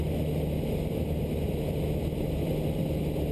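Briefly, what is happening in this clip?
Cessna 152's Lycoming O-235 four-cylinder engine and propeller running steadily in flight, a constant loud drone heard from inside the cabin.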